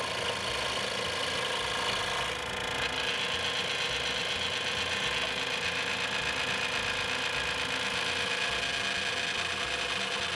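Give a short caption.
WEN scroll saw running, its blade cutting arcs through a wooden CO2 car blank as the block is fed along the curve.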